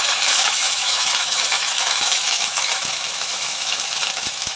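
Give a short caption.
Ginger-garlic paste and whole panch phoron frying in hot mustard oil: first scattered crackling and popping.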